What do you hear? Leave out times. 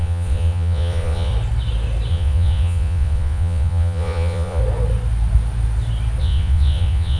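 Outdoor ambience: a steady low hum.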